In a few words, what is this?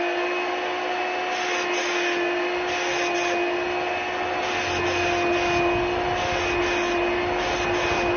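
paint sprayer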